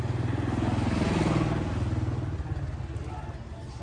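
A motorbike passing close by, its small engine growing louder to a peak about halfway through and then fading as it goes away.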